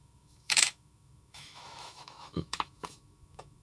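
Handling noise from a fountain pen and a paper notebook. One sharp rustle or knock comes a little under a second in, then about a second of rustling, then a few small clicks.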